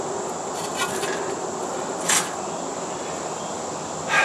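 Concrete blocks being set down and shifted into place: a short knock at the start, another about halfway through, and a longer scrape near the end. Behind them, a steady high buzz of insects.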